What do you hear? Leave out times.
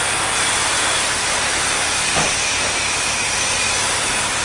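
Steady hiss of a pressure-washer wand spraying water onto a car's hood.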